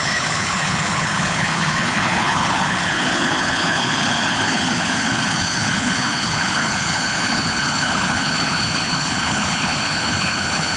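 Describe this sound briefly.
Twin Williams FJ44-4A turbofans of a Pilatus PC-24 business jet running at taxi power as the jet taxis past.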